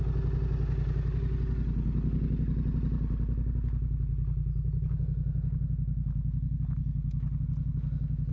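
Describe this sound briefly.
Yamaha Ténéré 700's 689 cc parallel-twin engine running steadily at low revs while riding.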